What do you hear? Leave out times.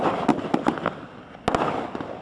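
Standard Fireworks Blue Thunder 56-shot cake firing: after a short faint hiss, a rapid, continuous string of launch thumps and bursting cracks over a steady crackle.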